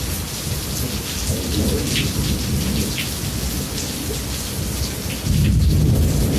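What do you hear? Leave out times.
Thunderstorm: steady rain with raindrops ticking, under rolls of thunder.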